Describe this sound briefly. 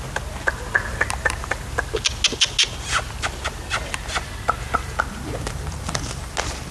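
A run of short, sharp clicks.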